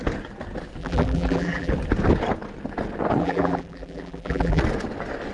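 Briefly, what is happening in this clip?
Mountain bike rolling fast down a dirt trail: tyres and frame rattling over the ground, with many short knocks and clatters as it hits bumps.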